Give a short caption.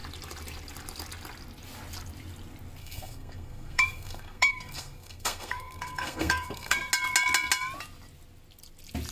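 Metal utensil clinking and scraping against a steel pot of ground dry fruit, over a steady low hum.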